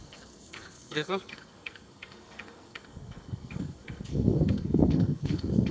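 Sharp metallic ticks and taps from steel tank-shell construction work, coming at an uneven pace. A louder low rumbling noise sets in about four seconds in.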